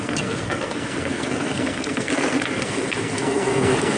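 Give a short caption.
Transition Spur mountain bike descending a dry dirt singletrack at speed: a steady rumble and rush of tyres rolling over the trail.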